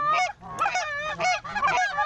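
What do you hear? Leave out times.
A large flock of snow geese calling, many high yelping calls overlapping.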